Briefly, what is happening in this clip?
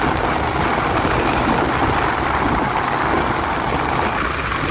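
Wind and road noise from a vehicle travelling along a highway.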